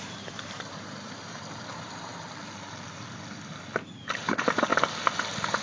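Water from a garden hose running into an inflatable vinyl chameleon sprinkler as it fills. A steady quiet hiss turns louder about four and a half seconds in, with a quick run of crackles.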